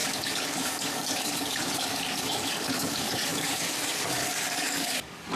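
Kitchen tap running into a sink, a steady rush of water that is shut off abruptly about five seconds in. A light knock or two comes partway through.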